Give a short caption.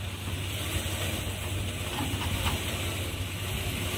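A motor running steadily with a low hum and a mechanical whirring.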